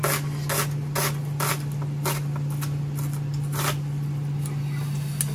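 Repeated scraping strokes of a kitchen utensil, about two a second at first and then only now and again, over a steady low hum.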